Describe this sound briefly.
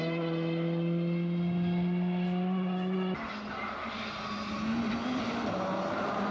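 Škoda Fabia rally car engine at full throttle over several passes, its pitch climbing and dropping sharply at each gearshift, sometimes held steady. Three or four loud hissing bursts of tyre and gravel noise break in as the car slides through corners.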